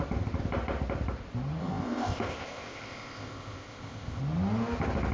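Audi RS5's twin-turbo 2.9-litre V6 blipped three times. On each lift-off the exhaust crackles and pops in a rapid burst, from a tune's medium crackle-pop setting.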